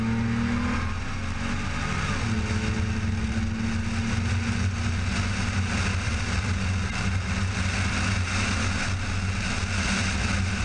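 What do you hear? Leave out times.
Supercharged 3.8-litre V6 of a 2001 Pontiac Bonneville SSEi launching hard.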